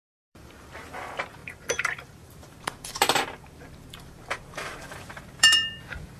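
Scattered clinks, taps and short scrapes of cutlery and dishes, with one brief ringing clink near the end.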